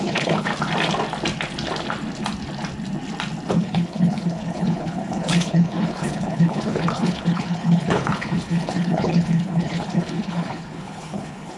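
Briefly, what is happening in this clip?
A wooden spoon stirring thick lentil curry in a steel pot: wet sloshing and scraping, with many sharp clicks and knocks against the pot.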